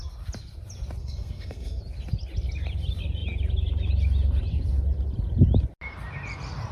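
Small birds chirping over a steady low rumble. The background changes abruptly about five and a half seconds in, as at an edit.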